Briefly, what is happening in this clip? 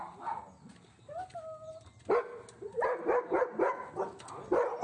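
Belgian Malinois barking and whining in excitement.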